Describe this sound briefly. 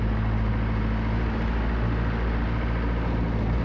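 Truck engine running steadily while driving, heard from the cab.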